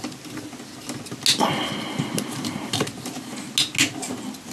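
Hard plastic parts of a Transformers Masterpiece MP-11 Starscream figure clicking into place as it is transformed by hand: one sharp click about one and a half seconds in, a softer one around three seconds, then two close together near the end.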